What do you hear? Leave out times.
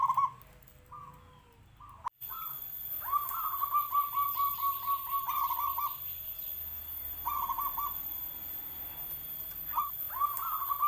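Local zebra dove (perkutut) singing its big-voiced coo: a few short opening notes.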